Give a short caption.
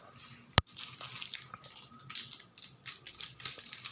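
Clear plastic bag and wrapped sweets crinkling as they are handled and spread out, in irregular crisp crackles.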